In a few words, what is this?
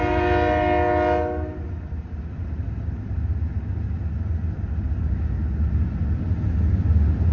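freight train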